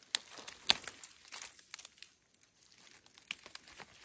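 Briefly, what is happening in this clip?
Leaves and stems rustling and crinkling as a hand grips and handles a long-leaved plant, with a few sharp snaps.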